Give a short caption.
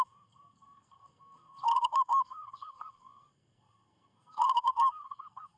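Zebra dove (perkutut) singing.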